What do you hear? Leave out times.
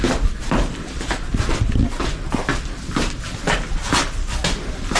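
Small mine train running along a narrow-gauge rail track.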